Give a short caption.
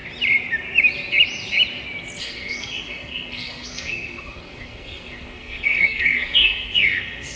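Small birds chirping in repeated clusters of quick, high calls.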